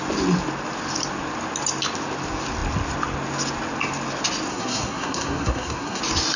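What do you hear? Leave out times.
Chewing, with scattered light clicks and scrapes of a metal fork and spoon against a styrofoam food box. A faint steady hum sits underneath.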